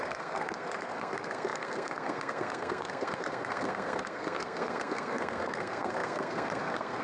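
Large audience applauding steadily: many hands clapping at once in a dense, even patter.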